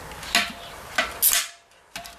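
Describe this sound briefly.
Sharp metallic clicks and clinks, a dozen or so at irregular intervals, as gearbox selector fork parts and tools are handled against the stripped gearbox casing.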